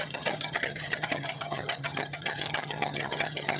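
Tractor engine running steadily: a low hum under a fast, uneven clatter.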